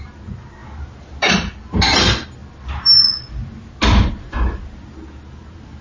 Doing stuff in the kitchen.